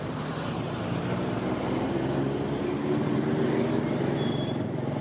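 Motorbike engine running under way in city traffic, heard from the pillion seat; its note climbs a little and gets louder midway as the bike speeds up.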